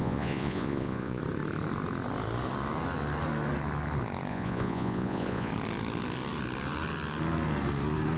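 Motocross bikes' engines revving on and off the throttle as they ride the dirt track, several tones rising and falling over one another. The nearest bike gets louder near the end as it accelerates out of a turn.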